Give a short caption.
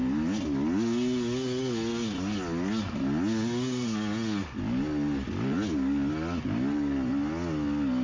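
Beta 300 two-stroke enduro dirt bike engine working up a steep climb.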